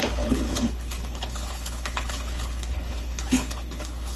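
Light clicks and scrapes of a silicone spatula pushing diced onion around a nonstick frying pan, with a cluster in the first second and another a little past halfway. The pan is not yet hot enough to sizzle. A steady low hum runs underneath.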